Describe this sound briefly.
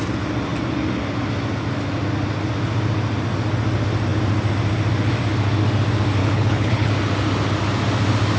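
Diesel machinery of a grab-crane gravel carrier unloading, with a wheel loader working on the quay.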